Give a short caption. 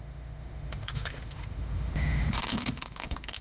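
Car tyre rolling slowly over plastic toys on asphalt: a low rumble in three stretches, each full of sharp cracks and snaps as the toys break under the wheel.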